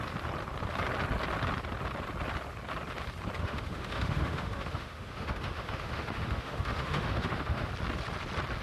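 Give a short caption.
Wind buffeting the microphone, with a low rumble, over the hiss of water rushing past a sailboat's hull in a choppy sea.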